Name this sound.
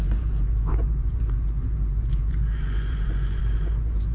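handling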